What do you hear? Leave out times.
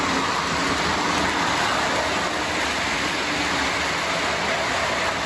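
Lionel New Haven electric toy locomotive, single motor, running on three-rail O-gauge track.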